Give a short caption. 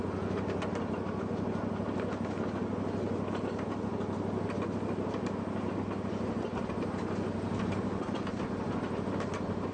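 Miniature train's locomotive engine running steadily, with faint scattered clicks.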